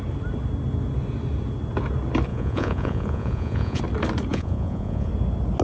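A plastic funnel and oil jug being handled: a few light clicks and taps over a low steady rumble, then one sharp knock about five and a half seconds in.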